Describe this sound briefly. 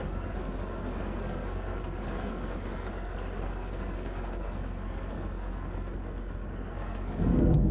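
Steady rain noise with a low background rumble.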